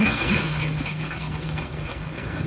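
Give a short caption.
A Border Collie panting close by, with paws scuffing and crunching on gravel.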